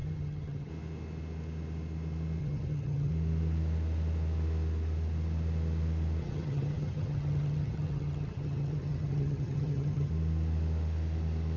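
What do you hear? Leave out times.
Turboprop airliner's engines and propellers droning, a steady low hum that dips briefly a couple of times.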